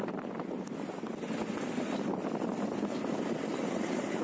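Motorbike in motion: its engine running along with steady road and wind noise on the microphone, a continuous dense rushing sound.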